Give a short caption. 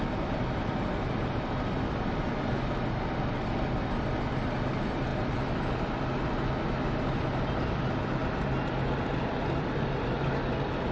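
Cabin noise inside a Mercedes C220 at about 180–200 km/h: a steady engine drone near 4,000 rpm under wind and road noise, held evenly while the car gains speed slowly.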